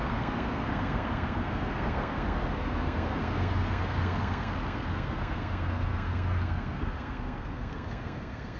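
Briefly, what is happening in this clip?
City street traffic.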